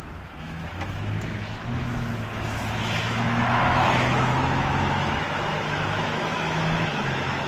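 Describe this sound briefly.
2011 Toyota Sienna AWD minivan accelerating on the road, heard inside the cabin: engine and road noise with a steady whine under it. The whine grows worse the more the van accelerates. A mechanic's stethoscope check traced it to the front of the rear differential, which the owner takes for a defective viscous coupler.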